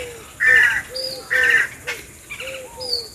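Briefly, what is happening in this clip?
Birds calling.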